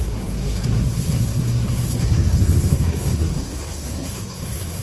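Low background rumble, growing louder about two to three seconds in and easing off after, with faint distant voices.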